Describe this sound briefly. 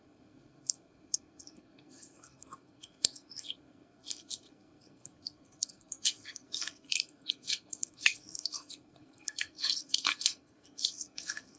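Glittery slime being kneaded and squeezed by hand: a dense run of wet clicks, crackles and pops.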